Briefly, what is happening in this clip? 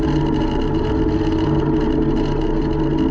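Takeuchi TL150 compact track loader's diesel engine running steadily, heard from the operator's seat while it travels with a full bucket of loam.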